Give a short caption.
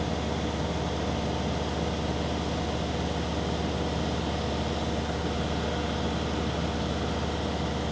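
Small private plane's engine and propeller droning steadily, heard from inside the cabin.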